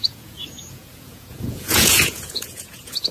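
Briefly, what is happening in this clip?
Scattered short, high chirps of small birds.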